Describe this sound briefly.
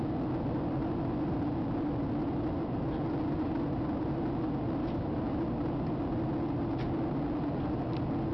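Cabin noise inside a Boeing 737-800 during descent: the steady, even roar of its CFM56 jet engines and the airflow over the fuselage, with a low drone and no change in level.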